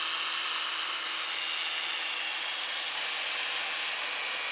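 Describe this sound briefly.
Top Maz Racing 1:14 Ford Mustang GT4 RC car's electric motor and all-wheel-drive gear train whining at full throttle, the wheels spinning freely off the ground.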